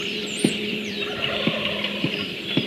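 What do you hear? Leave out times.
Many birds chirping and calling, a busy outdoor bird chorus of short chirps and trills, over a steady low hum.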